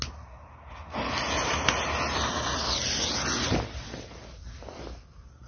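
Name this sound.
fuse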